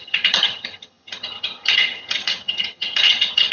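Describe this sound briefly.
Mustard seeds popping and spluttering in hot coconut oil in an aluminium pot.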